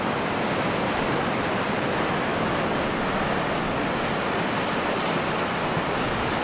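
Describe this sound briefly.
Ocean surf washing on a shore: a steady hiss of waves.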